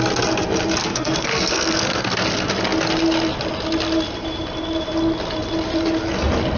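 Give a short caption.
Small electric-drive robot cart running across asphalt: a motor hum that comes and goes over a continuous rattle of its wheels and frame.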